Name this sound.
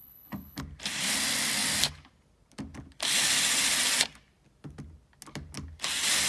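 cordless drill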